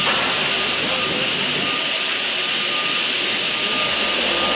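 Truck-mounted knuckle-boom crane's engine and hydraulics running steadily: a loud, even roar with a thin high-pitched tone that comes and goes.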